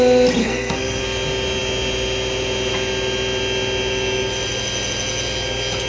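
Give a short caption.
Creality CR-10S 3D printer's stepper motors whining in several steady tones while it auto-homes.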